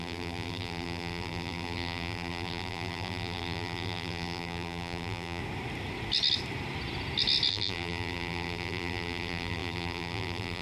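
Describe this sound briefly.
Steady high-pitched trilling animal chorus, broken by a few short gaps, over a low steady background rumble.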